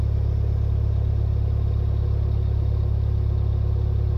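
Narrowboat engine running steadily under way, a continuous low drone.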